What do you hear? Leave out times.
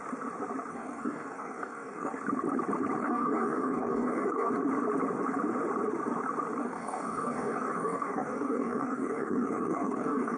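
Underwater sound of a scuba diver's regulator.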